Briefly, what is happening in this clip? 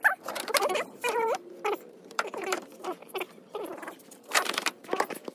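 Plastic cowl panel and its rubber seal on a 2011 Toyota Sienna being pried and pulled off the car, with many irregular clicks and snaps as retaining clips let go, and short creaks of flexing plastic.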